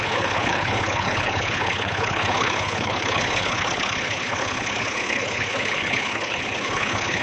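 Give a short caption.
Massey Ferguson 240's three-cylinder diesel engine idling steadily.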